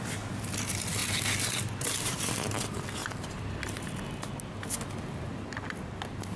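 Rustling and crinkling of a parka's fabric and its sewn-in care labels as they are handled, loudest and densest in the first half, then thinning out to scattered small clicks and rustles.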